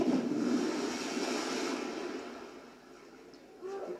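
People plunging from a high platform into a lake: a sudden big splash of water that fades away over about three seconds, heard from a film soundtrack through a room's speakers.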